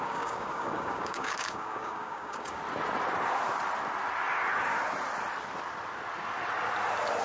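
Cars passing on the road alongside, their noise swelling and fading several times. A short rattle of sharp clicks comes about a second in.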